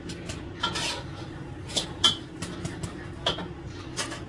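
Metal spatula scraping and clinking against a wok while a fried-noodle omelet is worked and turned out, about six sharp scrapes and knocks spread out over a steady low hum.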